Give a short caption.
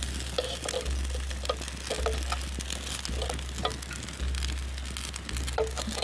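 Eggs and rice noodles sizzling in a steel frying pan over a campfire, with scattered sharp pops and crackles.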